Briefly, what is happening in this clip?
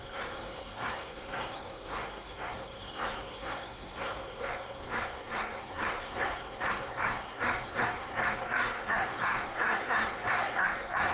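Southern Railway 2-8-0 steam locomotive #154 working toward the listener, its exhaust chuffing in a quick, even rhythm that grows steadily louder as it approaches.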